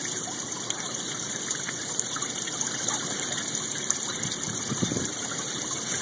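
Koi pond water trickling and splashing steadily, with light splashes as a child kicks his feet in the water.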